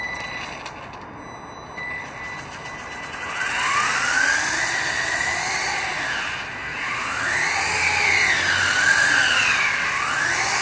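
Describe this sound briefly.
Electric motor and gear train of a 1:18-scale A979 RC buggy whining.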